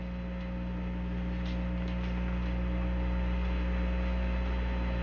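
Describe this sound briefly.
Steady low hum and hiss of the Apollo 11 mission radio audio between transmissions, slowly growing louder.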